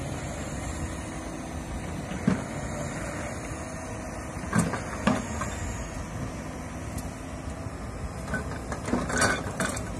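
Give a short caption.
Komatsu hydraulic excavator's diesel engine running steadily under load while it digs and clears brush.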